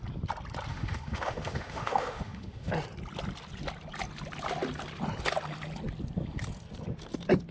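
Water sloshing around a kayak, with scattered small knocks and clicks against the hull and gear.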